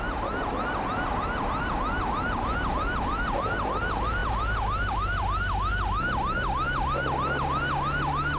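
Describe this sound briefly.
Police car siren in a fast yelp.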